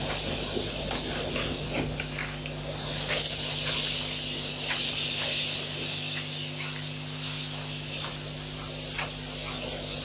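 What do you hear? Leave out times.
Night-time waterhole ambience through a live-stream microphone.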